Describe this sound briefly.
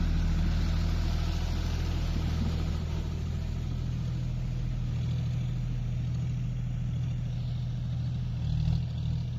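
John Deere four-wheel-drive tractor's diesel engine running steadily under load as it drives a 6.5-foot, 72-blade rotavator through flooded mud. The sound fades gradually as the tractor moves away.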